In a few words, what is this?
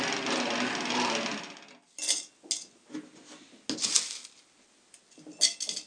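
buffing wheel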